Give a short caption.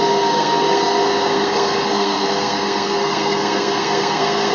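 Steady mechanical hum and hiss from a running motor or fan.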